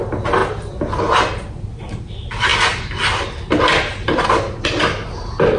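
Fingers scraping and rubbing sticky bread dough off the inside of a plastic basin: a string of short, rough scraping strokes, with a sharper knock about five and a half seconds in.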